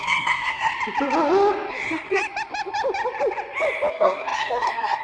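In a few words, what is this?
laughter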